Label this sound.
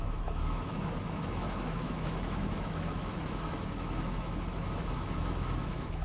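boat engine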